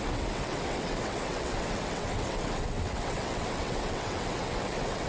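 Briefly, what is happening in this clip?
Lidder River rushing over a broad bed of rocks and gravel: a steady, unbroken rush of shallow white-water rapids.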